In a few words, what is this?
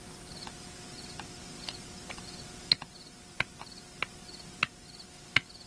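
cricket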